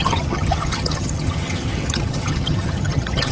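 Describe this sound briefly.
Stand-up paddleboard paddle strokes: the blade dips and pulls through calm water with small splashes and drips. Under them is a low rumble on the chest-mounted phone's microphone, with a few low thumps.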